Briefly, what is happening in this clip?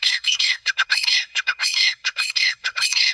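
Grey francolin calling.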